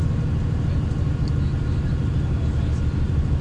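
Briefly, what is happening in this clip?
Steady low rumble of a moving vehicle's engine and road noise while driving.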